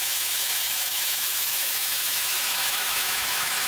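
White wine boiling on contact with a hot pan of sautéed shallots: a loud, steady sizzling hiss with steam, as the pan is deglazed.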